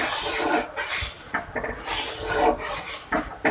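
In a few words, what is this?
spatula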